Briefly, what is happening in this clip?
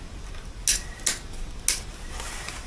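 Irregular sharp clicks and taps, about a dozen.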